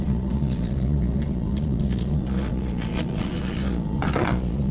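A lime being cut with a kitchen knife on a wooden cutting board and picked up: scattered light taps and scrapes, with one short louder sound about four seconds in, over a steady low hum.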